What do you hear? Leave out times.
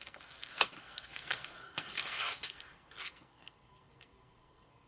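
Sticker sheet handled and stickers peeled and placed with tweezers on a paper planner page: scattered light clicks, rustles and peels.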